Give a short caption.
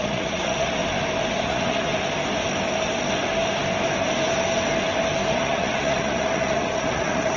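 The NASA Super Guppy Turbine's four Allison 501 turboprop engines running as the plane taxis: a steady whine over a low drone.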